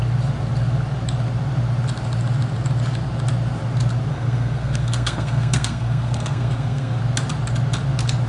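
Typing on a computer keyboard: scattered key clicks that come in quick runs about halfway through and again near the end, over a steady low hum.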